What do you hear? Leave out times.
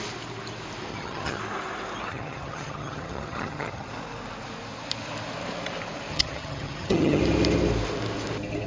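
Jeep Grand Cherokee WJ's 4.7-litre V8 running under load as it crawls through deep mud ruts, a steady engine drone with a few sharp clicks.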